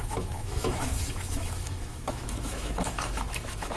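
Scattered light clicks and taps, irregular and about ten in all, from hands fitting the intake J-pipe and hoses into place in the engine bay.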